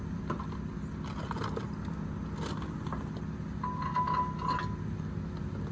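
Scattered light metallic clinks and clicks of brake hardware and hand tools being handled at a car's front wheel, over a steady low hum. Just past halfway there is a brief steady high tone mixed with sharp clicks.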